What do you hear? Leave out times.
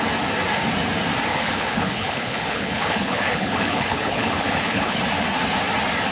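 A pressure washer's high-pressure water jet rinsing foam and wheel cleaner off a car's alloy wheel and bodywork: a steady hiss of spraying water.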